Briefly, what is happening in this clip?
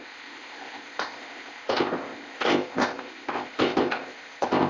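Golf balls clacking against each other and against the wood and plastic pipe of a homemade golf ball sorter as they are fed through it: a dozen or so sharp, irregular knocks, some in quick pairs.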